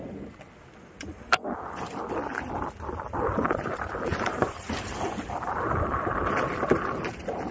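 Electric unicycle rolling along a trail, its tyre running over wooden boardwalk planks and dirt, with a couple of sharp clacks about a second in.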